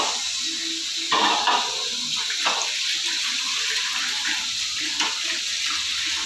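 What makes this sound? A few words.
running water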